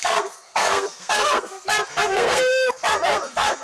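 Treeing Walker coonhounds barking loud and close in a quick, unbroken run, with one longer drawn-out bawl about two and a half seconds in.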